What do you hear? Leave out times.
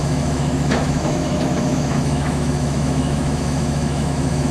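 Kubota 163-5 mini excavator's diesel engine running steadily during a trial operation of its boom and arm.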